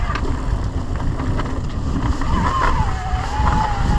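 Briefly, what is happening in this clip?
Mountain bike riding down a trail: wind buffeting the camera microphone and a steady rumble of the bike over the ground.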